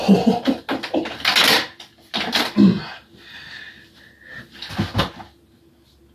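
Clatter and knocks of a black plastic crate being lifted, tipped and stood upright on a mattress, the loudest knock about one and a half seconds in, with a man's heavy breathing between.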